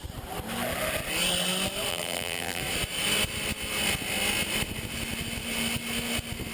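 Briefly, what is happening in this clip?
Drift car engine revving hard, its pitch climbing and dropping again and again, with tires squealing several times through the slides, heard from inside the car.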